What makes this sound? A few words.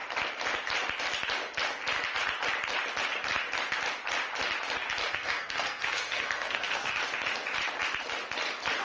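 audience applause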